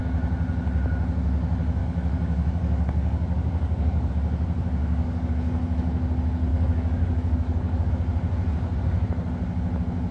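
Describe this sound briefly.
A BART Fleet of the Future train car running at speed, heard from inside the car: a loud, steady low rumble with a fixed low hum.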